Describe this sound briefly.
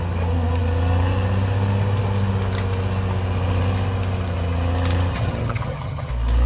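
CAT D6R XL crawler bulldozer's diesel engine running as the dozer works, its speed rising and falling.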